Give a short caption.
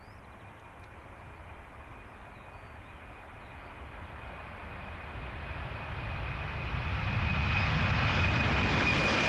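Jet airliner passing close.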